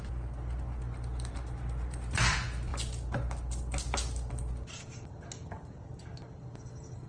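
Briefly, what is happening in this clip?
Kitchen prep handling sounds.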